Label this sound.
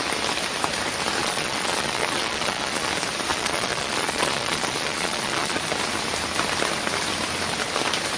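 rain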